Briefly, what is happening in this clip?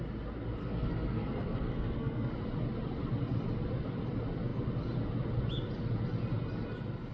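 City waterfront background with a low engine rumble from a passing vehicle.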